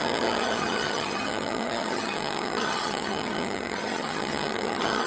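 Kirby Generation 3 upright vacuum cleaner from 1990 running steadily while being pushed over a rug, a constant hum under a rushing noise.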